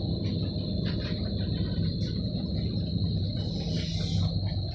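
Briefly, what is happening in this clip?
Steady low background hum with a constant thin high-pitched whine over it.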